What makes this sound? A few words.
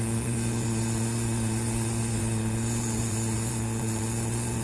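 human buzzing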